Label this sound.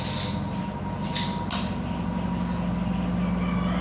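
motor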